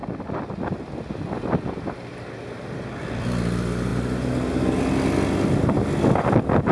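Wind buffeting the microphone on a moving motorbike in street traffic. About halfway in a steady engine hum comes up close by while the bike squeezes between a lorry and a car; the hum rises slightly, then a louder wind rush takes over near the end.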